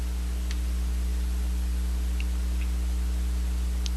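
Steady low electrical mains hum in the recording, with a few faint mouse clicks about a second in and again past the middle.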